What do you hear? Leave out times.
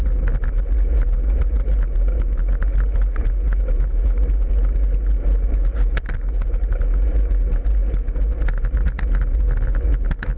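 Wind rushing over a bicycle-mounted camera's microphone while riding on asphalt, a steady low rumble with tyre and road noise, a faint steady hum, and frequent small clicks and rattles from bumps.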